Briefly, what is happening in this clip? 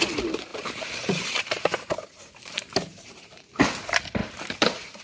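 Rustling and crackling.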